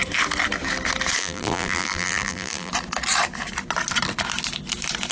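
Small cardboard toy box being opened and handled: irregular clicks, taps and rustles of thin paperboard.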